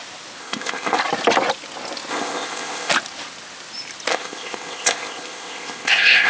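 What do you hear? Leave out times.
Lumps of charcoal tipped from a woven plastic sack, clattering onto the ground and against the metal bars of a grill frame with some ringing of the metal. Before it come a few scattered light clicks and knocks; after it comes a steady hiss.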